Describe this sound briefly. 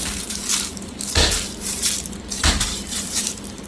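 Food-prep handling sounds: scattered clicks and rustles of gloved hands working raw pork slices and plastic wrap over a steady low hum.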